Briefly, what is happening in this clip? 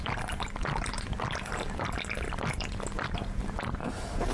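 Close-miked gulping and swallowing as a drink is drunk down from a glass, a fast irregular run of wet, squishy mouth and throat sounds.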